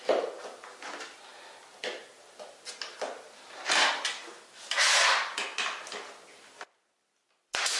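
Primed MDF baseboard being pushed and fitted by hand into an inside corner: a run of light taps and knocks of the board against the wall and floor, with two louder scraping rushes in the middle. Near the end, after a brief dropout, a sharp crack followed by a short hiss.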